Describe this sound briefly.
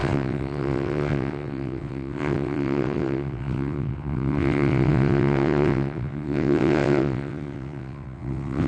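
A monster truck's big-block V8 engine revving hard, again and again, with its pitch climbing and falling in repeated surges as the truck drives around the dirt arena.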